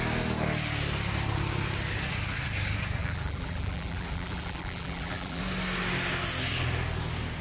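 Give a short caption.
A motor vehicle drives past.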